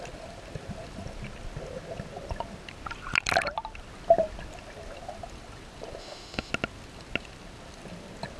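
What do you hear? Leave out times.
Underwater ambience picked up by a camera in its waterproof housing.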